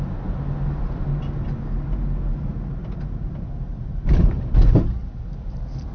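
Steady low rumble of a car's engine and tyres, heard from inside the moving car's cabin. A little past halfway come two loud thumps about half a second apart.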